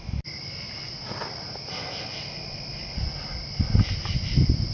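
Steady high-pitched trilling of a chorus of night insects, with a few low thumps on the microphone and a momentary dropout about half a second in.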